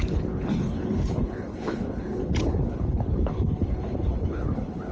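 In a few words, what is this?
wind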